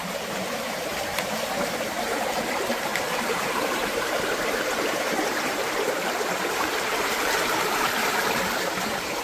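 A creek flowing: a steady rush of running water.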